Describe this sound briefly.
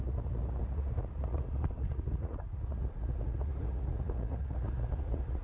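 Steady, heavy wind rumble on the helmet camera's microphone while riding, with the Kymco Xciting 250i scooter's single-cylinder engine running underneath.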